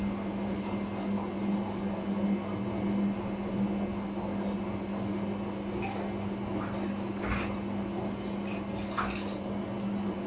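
Samsung front-loading washing machine in its wash cycle, the drum tumbling a sudsy load: a steady motor hum under water sloshing, with a few short splashes about two-thirds of the way through.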